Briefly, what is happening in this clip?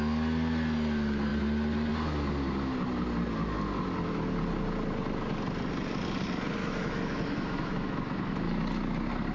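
1989 Kawasaki B1's two-stroke single-cylinder engine pulling away and running up through the gears.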